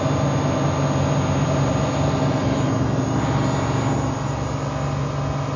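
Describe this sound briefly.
CNC milling machine running: a steady machine hum with a thin high whine.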